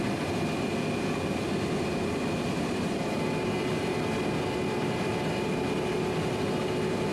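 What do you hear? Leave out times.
Steady, loud machine noise with a few constant whining tones held throughout, from engines or rotors running at a fixed speed.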